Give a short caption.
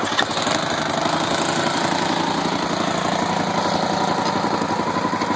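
Off-road vehicle's small engine running steadily as it rides a dirt trail.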